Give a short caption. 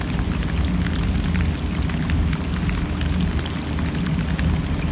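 Rain falling on the water and the boat: a steady hiss of rainfall dotted with many small drop hits, over a steady low hum.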